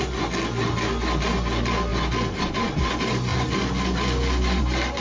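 A handsaw cutting through a plywood board in quick, evenly spaced strokes.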